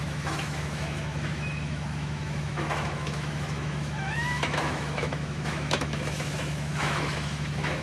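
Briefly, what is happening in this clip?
Steady low hum of a bakery's tunnel oven production line running, with scattered short knocks and clatter.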